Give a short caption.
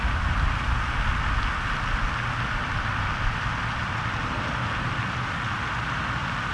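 Steady outdoor ambience: an even hiss with an unsteady low rumble beneath it.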